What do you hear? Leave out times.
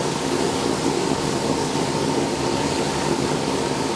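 An uncontrolled jet of water from a sheared high-pressure fire hydrant, a steady loud rushing spray.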